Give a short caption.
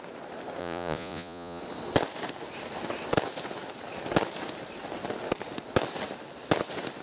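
A Panda GP5024 Fire Dragon 126-shot compound firework battery firing, its 20–30 mm shots launching and bursting in close succession.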